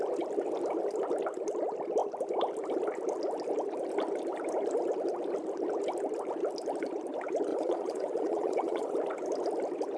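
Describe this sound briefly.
Aquarium air bubbles: a steady, dense bubbling made of many small pops.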